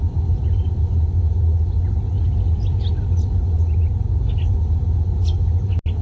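A steady low rumble, with small birds chirping faintly above it; the sound cuts out for an instant about five and a half seconds in.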